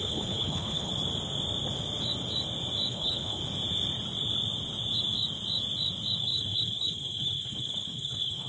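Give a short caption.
Crickets shrilling steadily: one continuous high-pitched tone, broken into runs of quick pulses several times.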